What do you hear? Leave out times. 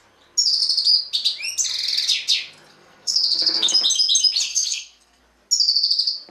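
European goldfinch singing.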